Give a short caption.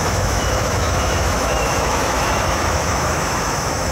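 Steady high-pitched insect drone.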